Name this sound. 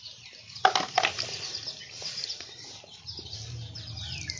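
rooster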